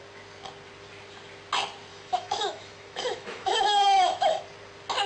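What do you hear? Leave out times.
Baby laughing in short high-pitched bursts.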